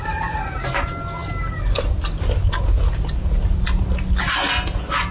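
People eating fish curry by hand: quiet chewing and mouth noises with small clicks, and one short, louder eating sound near the end. A rooster crows in the background about half a second in.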